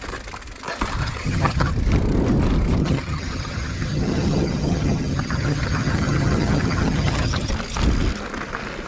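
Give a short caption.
2021 Giant Reign Advanced Pro 29 mountain bike rolling over rock and dirt singletrack: a gusty rushing noise on the camera microphone over tyre crunch, with many short knocks and rattles as the bike drops over rock ledges.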